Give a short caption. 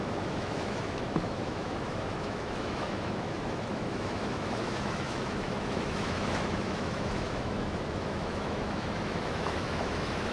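Steady rush of water from a passing Sea Ray motor yacht's bow wave and wake, with a low steady engine hum underneath.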